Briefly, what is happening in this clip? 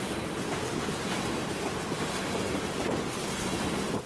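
Loaded ethanol tank cars of a freight train rolling past: a steady rumble and rush of steel wheels on rail, with a few louder irregular knocks.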